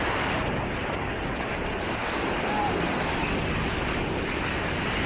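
Surf breaking and washing up over the sand at the water's edge, a steady wash of noise, with faint voices of people on the beach.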